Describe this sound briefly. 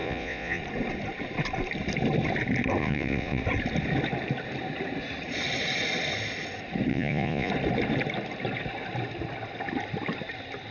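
Scuba diver breathing through a regulator underwater.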